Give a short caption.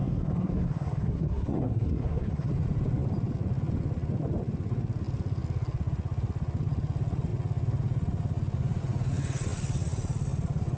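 A motorbike engine running steadily at cruising speed: a constant low hum with road and wind rumble.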